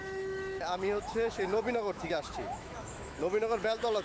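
A road vehicle's horn gives one steady blast that cuts off just under a second in.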